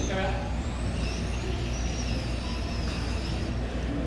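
Electric 1/10-scale RC touring cars running laps on an indoor track: high-pitched motor whines rising and falling as they speed up and slow down, over a steady low hum.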